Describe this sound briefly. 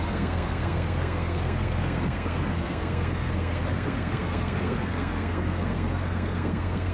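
A four-wheel drive's engine idling, heard from just outside the vehicle.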